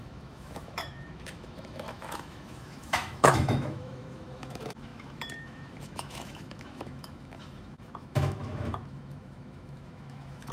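Ceramic bowls and plates clinking and knocking on a table as food is dished out: a scattering of separate knocks, the loudest about three and a half seconds in.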